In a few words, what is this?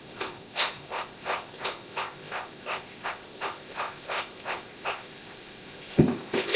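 pepper mill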